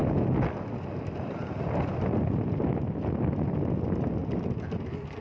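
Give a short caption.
Wind buffeting the microphone of a camera carried on a moving vehicle, with the vehicle's travel noise beneath it. The buffeting comes in gusts.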